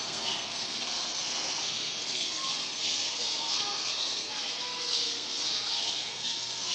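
Short, high bird chirps and squawks scattered over a steady background hiss.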